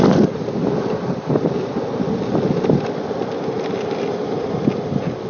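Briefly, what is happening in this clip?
Wind buffeting the microphone, a steady rough rushing noise.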